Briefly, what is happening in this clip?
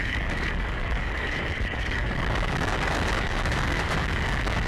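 Wind rushing over a motorcycle-mounted camera's microphone, mixed with the steady running of a BMW G 650 GS Sertao's single-cylinder engine at road speed.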